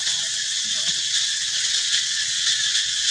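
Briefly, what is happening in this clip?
A steady, high-pitched chorus of insects.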